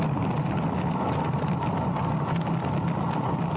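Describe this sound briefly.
Steady rush of wind over the bike-mounted camera's microphone together with road-bike tyres humming on asphalt during a fast descent, unbroken throughout.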